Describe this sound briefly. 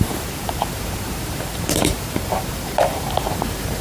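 Irregular small clicks and light knocks from handling the camera and the gear on the table, over a faint steady hiss.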